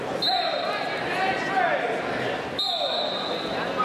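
Indistinct voices and calls echoing through a large gymnasium, with a short high-pitched tone twice, about half a second in and near three seconds, and a sharp knock near three seconds.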